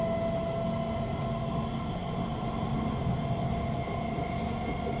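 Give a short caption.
Kawasaki C151 train's GTO-VVVF traction motors whining under strong acceleration, several motor tones climbing steadily in pitch over the rumble of wheels on rail, heard from inside the motor car.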